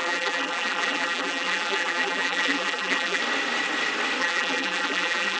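Cuisinart frozen yogurt, ice cream and sorbet maker running, its electric motor churning a still-liquid ice cream mix in the freezer bowl: a steady motor hum with a constant high whine.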